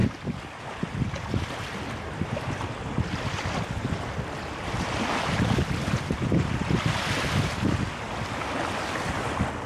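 Wind buffeting the microphone over the wash of waves on open water, the gusts loudest about halfway through.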